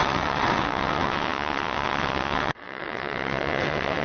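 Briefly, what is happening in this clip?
Articulated diesel truck pulling past close by on wet pavement, a steady loud rush of engine and tyre noise.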